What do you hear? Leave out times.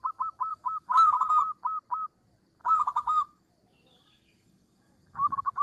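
Zebra dove (perkutut) cooing.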